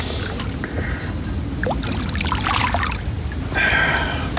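Wind rumbling on the microphone and faint water lapping against a small boat on a lake. A brief higher rattling hiss comes near the end.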